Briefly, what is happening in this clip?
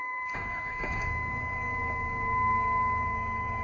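Keys clicking in the ignition.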